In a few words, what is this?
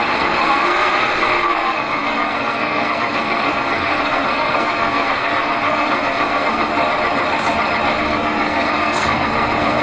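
lathe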